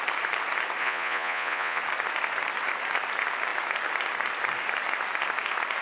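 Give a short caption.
Sustained applause from a large seated audience.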